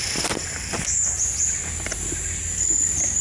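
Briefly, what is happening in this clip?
Forest ambience: a steady, high-pitched insect drone, with scattered short, sharp high chirps and ticks from a bird.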